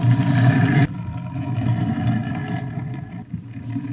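Matchbox Peterbilt wreck truck diecast toy rolling across a hard tabletop while towing a second diecast car, its wheels and axles giving a steady low rumbling whir. The sound drops abruptly about a second in, then goes on more weakly and fades near the end as the toy slows.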